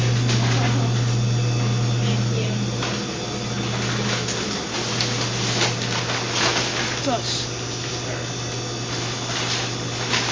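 Steady low hum of a restaurant dining room's background machinery, dropping a little in level about two and a half seconds in, with faint background voices and a few small knocks.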